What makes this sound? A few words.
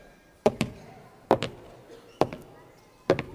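knock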